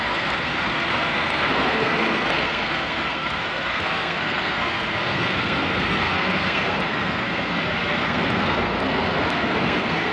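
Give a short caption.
Steam locomotive standing at a station platform, a steady hissing roar of steam with irregular low rumbles, heard through an old film soundtrack.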